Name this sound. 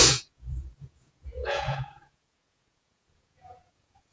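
sniffing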